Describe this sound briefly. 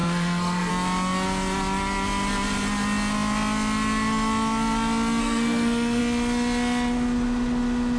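Acura RSX-S race car's four-cylinder engine running hard, heard from inside the cabin.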